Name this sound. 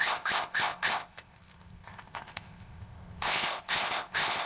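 airsoft rifle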